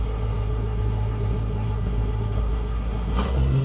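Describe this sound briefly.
John Deere 690B excavator's 404 diesel engine running.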